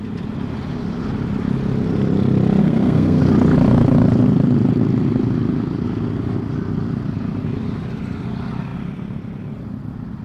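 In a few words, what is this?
motorcycle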